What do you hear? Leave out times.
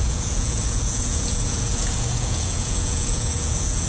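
Rinse water from a hose running in a steady stream over a car's coated paint to sheet it off, a steady hiss that starts abruptly.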